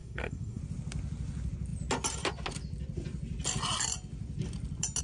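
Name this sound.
food container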